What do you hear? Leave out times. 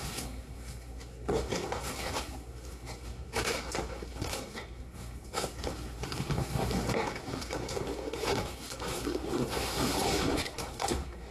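Cardboard box and plastic packaging being handled on a tabletop: a run of irregular clicks, knocks and short rustling scrapes as flaps are folded and parts are lifted out and set down.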